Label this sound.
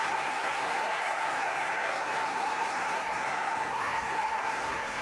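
applause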